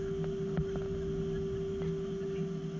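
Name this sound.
machine hum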